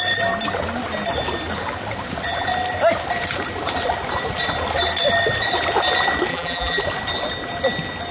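Bells on grazing water buffalo clanking irregularly, the loudest stroke about three seconds in, over a steady thin tone.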